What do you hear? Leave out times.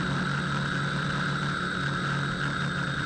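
An FPV model aircraft's electric motor and propellers whine steadily in flight, heard through the onboard camera.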